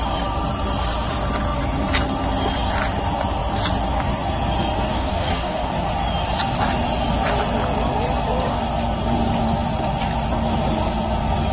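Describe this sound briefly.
Crickets chirping steadily over a continuous high insect trill. Backyard hens give a few soft clucks.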